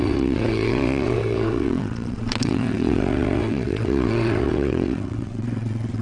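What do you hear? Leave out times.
MRF 140 RC pit bike's single-cylinder four-stroke engine running under way over rough ground.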